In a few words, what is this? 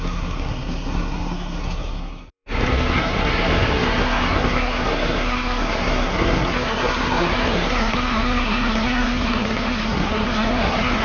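SUV engine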